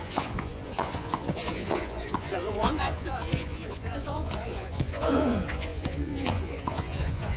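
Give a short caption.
Paddleball rally: a hard rubber ball being struck by paddles and smacking off the concrete wall in quick, irregular knocks, with players' shoes scuffing on the court.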